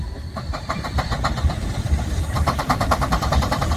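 Steam traction engine working, its exhaust giving two spells of rapid, even beats over a steady low rumble.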